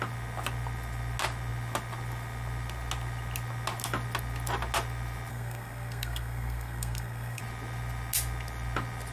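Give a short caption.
Clear acrylic case panels clicking and tapping as they are handled and hooked together, a few sharp clicks scattered through, over a steady low hum.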